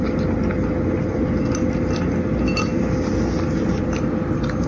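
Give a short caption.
A cat crunching dry kibble from a bowl: irregular crunches and sharp clicks of teeth on the pellets, over a steady low hum.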